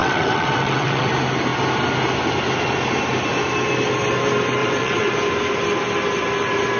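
Light helicopter running on the ground: a steady engine drone with steady whining tones and a fast, regular pulsing hiss above it.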